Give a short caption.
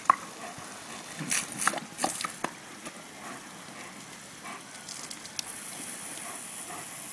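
Spray from a Gardena lawn sprinkler's water jet spattering, with scattered splashes and snaps as a dog bites at the stream.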